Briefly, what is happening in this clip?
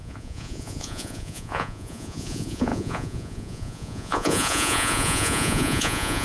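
Air and water spurting from the main heat exchanger's bleed point of a boiler, running down a hose into a bucket of water as the system is bled of air after refilling. A few quiet clicks.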